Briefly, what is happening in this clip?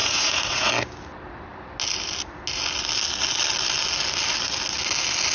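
Stick-welding arc crackling and sizzling steadily as the electrode burns, cutting out briefly several times.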